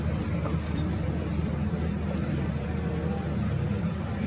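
Concrete mixer truck's engine running steadily while it unloads concrete, a constant low hum under a dense wash of noise.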